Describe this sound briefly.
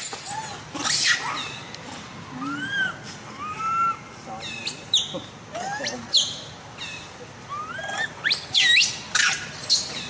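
Birds chirping: repeated clusters of quick, thin, high-pitched falling notes.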